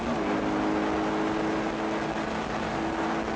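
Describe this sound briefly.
Lotus Elise Type R engine heard on board while lapping a circuit.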